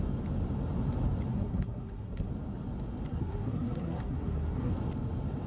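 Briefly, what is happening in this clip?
Road and engine noise heard from inside a moving car: a steady low rumble, with frequent small clicks and knocks through it.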